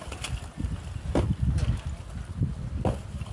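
Sledgehammer striking a cement-block wall: two heavy blows about a second and a half apart, with lighter knocks between.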